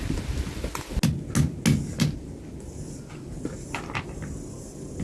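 Four sharp knocks in quick succession about a second in, then a few fainter taps.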